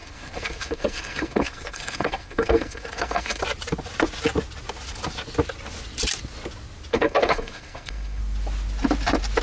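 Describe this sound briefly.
Small clicks, taps and scrapes of hand assembly work on a car headlight: a screwdriver on the bi-xenon projector's mounting screws, chrome plastic shrouds knocking together, and the projector being seated in the black plastic headlight housing.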